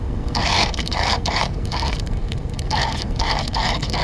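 Scissors making a run of short, faint snips, clipping small notches into bias tape so it will bend around a curve.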